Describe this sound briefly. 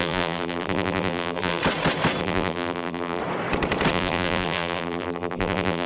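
Repeated bursts of automatic fire from belt-fed crew-served weapons, a bipod-mounted light machine gun and a vehicle-mounted Mk 19 40 mm automatic grenade launcher.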